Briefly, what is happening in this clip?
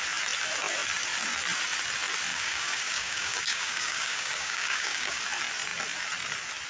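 Heavy rain falling onto a muddy puddle of standing water: a dense, steady hiss made of many small drop clicks.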